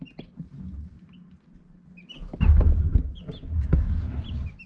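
Baby Dominique chicks peeping in a brooder: short, high chirps, a few at first and coming more often in the second half. Low rustling and bumping noises sound under them in the second half.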